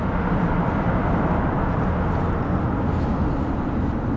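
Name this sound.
traffic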